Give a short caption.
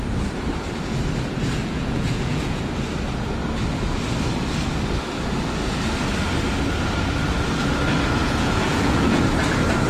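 Steady rumble of city traffic on wet pavement in the rain.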